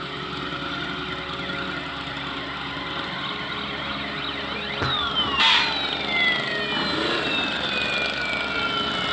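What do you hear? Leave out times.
Motorcycles riding slowly past with their engines running, over which a siren sounds.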